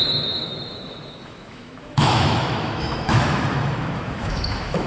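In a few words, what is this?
volleyball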